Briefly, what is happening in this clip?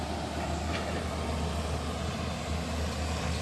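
Caterpillar E200B hydraulic excavator's diesel engine running steadily under load as it digs wet river mud.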